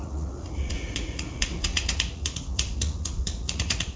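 A quick run of light, irregular clicks, several a second, beginning about a second in.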